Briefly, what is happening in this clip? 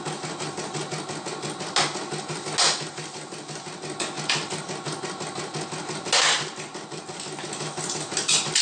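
CNY E900 computerised embroidery machine stitching at a steady, rapid rate. Loud sharp clicks come now and then.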